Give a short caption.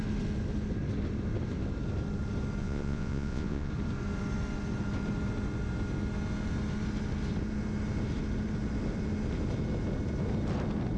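Kawasaki ZX-6R's inline-four engine running steadily at cruise with wind and road noise.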